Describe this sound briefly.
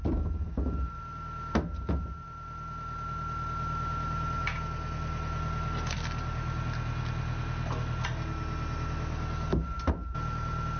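Tractor engine running steadily to drive a hydraulic log splitter.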